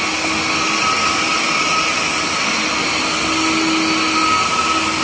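Sichler window-cleaning robot's suction fan running while the robot holds itself to the glass: a steady, really loud rush of air, with a faint hum and whine that fade in and out.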